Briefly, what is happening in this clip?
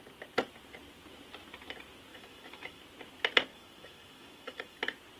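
Small screwdriver clicking and tapping against the terminal screws of a plastic batten lamp holder as they are tightened. The clicks are scattered and irregular, some in quick pairs.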